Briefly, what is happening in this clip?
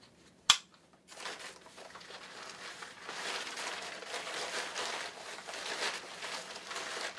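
Crinkly Tychem hood fabric rustling and crackling as the hood is pulled down over the head and adjusted, in spells with a quieter stretch between.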